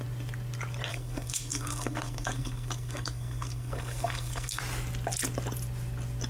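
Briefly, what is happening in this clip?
Close-miked bubble gum chewing: wet smacks, snaps and small pops at an irregular pace.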